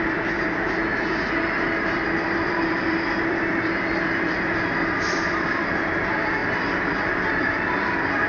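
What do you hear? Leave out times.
Steady interior noise of a Kuala Lumpur Airport Express train carriage.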